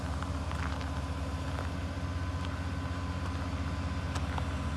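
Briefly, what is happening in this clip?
Steady low engine drone of a rice combine harvester working the paddy.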